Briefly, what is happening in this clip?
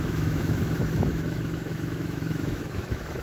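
Motorcycle engine running while riding, heard from the rider's seat over a steady rush of noise.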